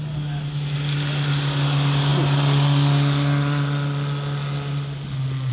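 Vintage racing car engine running hard at steady revs on the hill climb, getting louder toward the middle and then easing slightly in pitch about four and a half seconds in.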